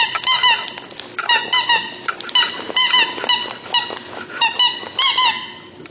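Squeaky green toy bone squeezed over and over, giving short high squeaks in quick runs of two to four, which stop about five and a half seconds in.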